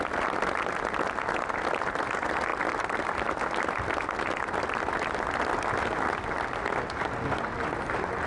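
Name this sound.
crowd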